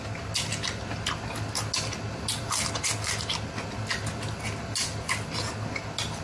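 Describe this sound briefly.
Close-miked mouth sounds of a person eating.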